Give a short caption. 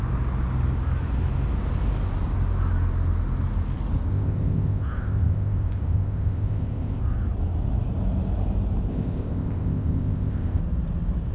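Street traffic: car engines running and passing.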